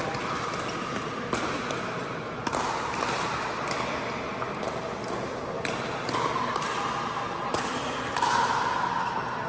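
Pickleball rally: paddles striking a plastic pickleball in a series of sharp pops, roughly one every second, with a short ring after each in the hall.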